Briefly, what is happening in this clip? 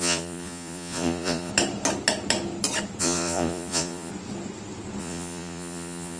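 Garlic and green chilli frying in oil in a metal kadai with a steady low sizzle.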